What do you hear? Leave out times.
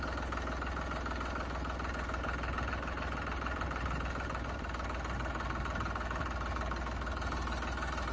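Tractor engine running steadily.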